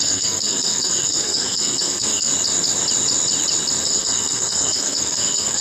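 Insects trilling in a steady high chorus that pulses about six times a second, with fainter short chirps at a lower pitch now and then.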